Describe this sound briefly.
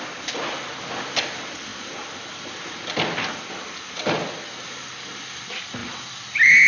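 Steam railway station sounds: scattered knocks and clatters.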